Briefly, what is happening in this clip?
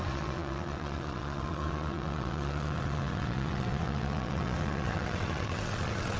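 Farm tractor's diesel engine running steadily at a constant speed, heard close from the driver's seat.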